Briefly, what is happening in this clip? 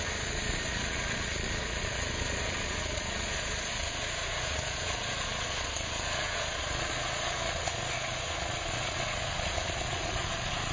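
Engine of a Sears Custom 7 garden tractor, rebuilt as an off-road mud mower, running steadily as the tractor is driven over rough dirt trail.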